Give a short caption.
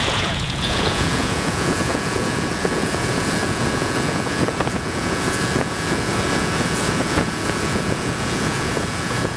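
Motorboat engine running steadily underway, with wind buffeting the microphone.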